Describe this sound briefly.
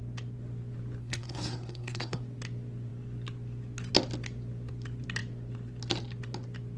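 Dry, crumbly recycled soap being cut with a utility knife and crumbled between the fingers: irregular crisp crunches and crackles, with a low steady hum beneath.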